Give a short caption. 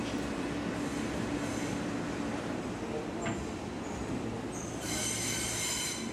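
R160 subway car running at speed through a tunnel: a steady rumble of wheels on rail with a steady motor hum.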